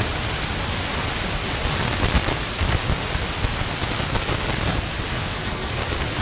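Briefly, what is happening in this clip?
Wind buffeting an outdoor microphone: a steady rushing noise with a heavy low rumble, and no distinct animal calls.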